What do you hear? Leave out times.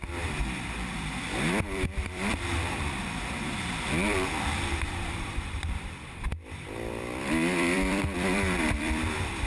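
Motocross dirt bike engine heard on board, revving up and falling off over and over as the rider accelerates, shifts and rolls off around the track. Short knocks and clatter come from the bike over rough ground.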